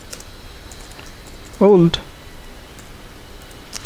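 Computer keyboard being typed on: scattered, faint key clicks at irregular spacing.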